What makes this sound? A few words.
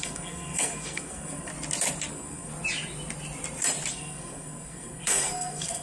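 drill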